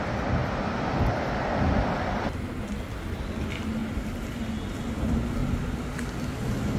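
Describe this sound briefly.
City street ambience: a steady rumble of traffic and vehicles with faint passing voices. The background changes abruptly several times as one street recording gives way to another.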